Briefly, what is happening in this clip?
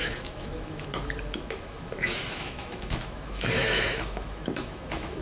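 Soft rustles of hands brushing against each other and a knit sweater, with scattered light clicks.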